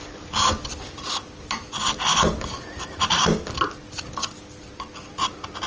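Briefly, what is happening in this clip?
A bevel-edge chisel paring thin shavings from wood by hand.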